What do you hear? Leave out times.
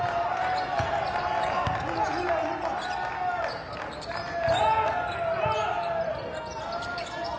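A basketball being dribbled on a hardwood court, making repeated sharp bounces, under the voices of an arena crowd.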